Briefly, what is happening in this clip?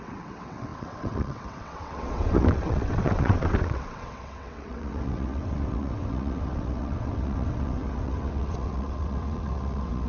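2014 Payne PH13 heat pump outdoor unit running in heat mode: a steady electric hum with a fan whirring.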